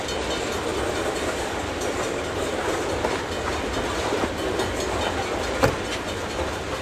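Freight train tank cars crawling past: a steady rumble and clatter of steel wheels rolling on rail, with one sharp clank about five and a half seconds in.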